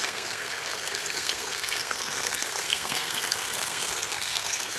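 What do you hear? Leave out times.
Back bacon frying in sunflower oil in a Trangia frying pan: a steady crackling sizzle.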